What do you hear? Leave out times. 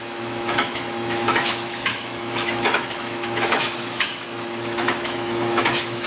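Automatic bagging machine for antler dog chews running with a steady hum, over frequent irregular clacks and knocks of hard antler pieces being handled and dropped into the bags.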